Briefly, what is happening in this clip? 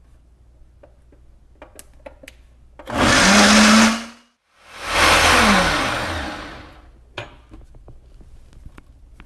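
Countertop blender puréeing soaked cashews with water into a smooth cheese-style sauce, running in two loud bursts.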